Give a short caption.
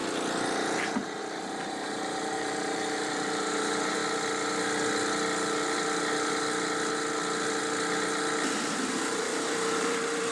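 Spray rig's engine and pump running steadily while the spray gun discharges water into a plastic bucket with a steady hiss. This is the timed catch that measures how much the sprayer puts out per minute for calibration.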